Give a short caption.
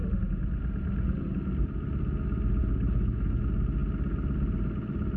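Motorcycle engine running at a steady cruising speed.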